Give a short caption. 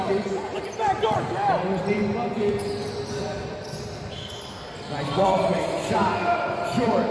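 Basketball being dribbled on a hardwood gym floor during play, with players' and spectators' voices throughout, in a large gym hall.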